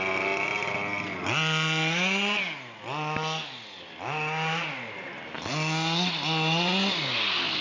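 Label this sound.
RC car engine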